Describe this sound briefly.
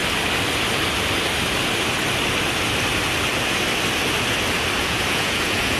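Running water rushing steadily, a constant even hiss with no breaks or changes.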